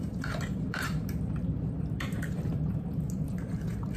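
Wet chewing and lip smacks of people eating, with a few short sharp clicks, the loudest about a second in, over a steady low hum.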